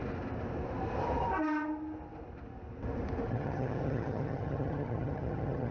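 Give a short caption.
Toden Arakawa Line streetcar running along its track, heard from the driver's cab: a steady rumble with occasional sharp clicks from the wheels.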